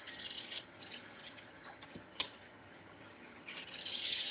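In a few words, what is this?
iron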